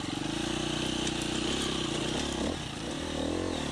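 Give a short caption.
2019 KTM 350 EXC-F's single-cylinder four-stroke engine running under a rider on a slow trail, its pitch rising and falling several times with the throttle.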